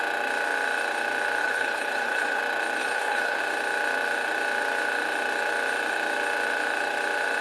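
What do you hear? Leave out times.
Drill press motor running at a steady speed, a constant mechanical whine with no change in load or speed.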